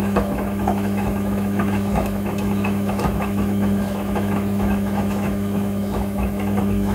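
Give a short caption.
Midea front-loading washing machine tumbling a wet wash load: a steady motor hum with the clothes churning in the drum.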